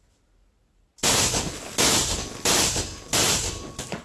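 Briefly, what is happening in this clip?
Short-barrelled AK-205 (5.45 mm, 7N6 cartridge) firing through a TGP-A suppressor.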